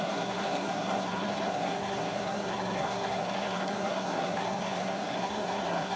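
Speedaire electric air compressor running steadily, its motor and pump filling the tank on house power.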